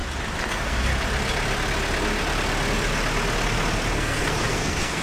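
Street traffic dominated by jeepney diesel engines running close by, a steady low rumble.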